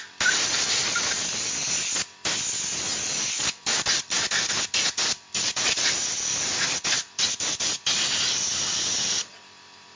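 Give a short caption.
Compressed-air blow gun hissing in short, repeated blasts as the trigger is pulsed, blowing dust out of a scooter's CVT clutch shoes and driven pulley.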